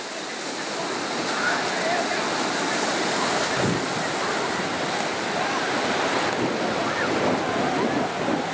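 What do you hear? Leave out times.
Steady noise of sea surf and breaking waves.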